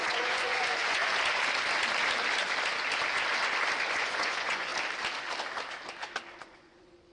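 Audience applauding, loud at first, then dying away about six and a half seconds in.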